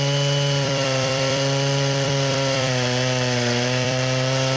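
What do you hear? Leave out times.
Stihl 660 two-stroke chainsaw with a 36-inch bar and Oregon ripping chain running flat out in a Granberg chainsaw mill, ripsawing a green hickory log lengthwise under heavy load.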